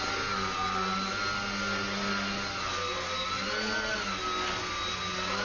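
ST Model Twin Dragon tandem-rotor RC helicopter hovering: a steady motor whine over rotor noise. The pitch rises briefly about three and a half seconds in and again near the end.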